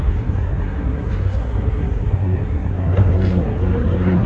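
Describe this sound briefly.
Steady low rumble of vehicle engines.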